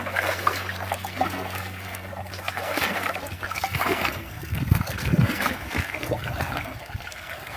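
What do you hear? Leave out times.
Shallow pond water splashing and trickling in irregular bursts as people wade and grope in it for fish.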